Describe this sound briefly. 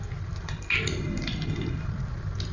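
Breaded chicken-and-potato cutlets shallow-frying in hot oil in a pan.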